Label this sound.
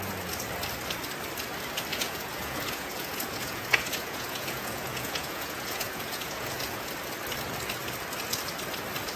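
rain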